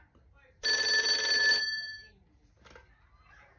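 Corded landline telephone ringing once, a single ring of about a second that starts just over half a second in.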